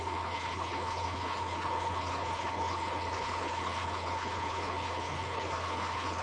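A steady fan or motor hum with a thin high whine over an even hiss.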